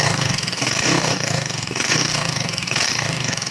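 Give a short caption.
Single-cylinder Honda GX390 engine with a hand-ground camshaft, running on the bench through a bare exhaust pipe. It runs steadily.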